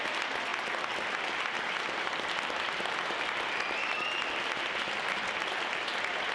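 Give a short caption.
Audience applauding steadily, with scattered voices and cheers.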